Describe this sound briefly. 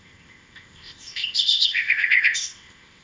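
A songbird singing.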